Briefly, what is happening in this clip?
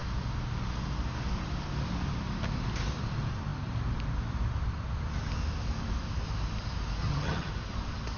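Steady low rumble of passing road traffic, with an engine hum swelling at times and a few short hisses like heavy-vehicle air brakes.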